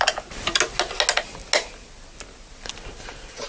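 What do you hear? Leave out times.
A 10 mm wrench clicking and clinking against the cover bolts of a Volvo Penta 31/41-series diesel engine as they are undone.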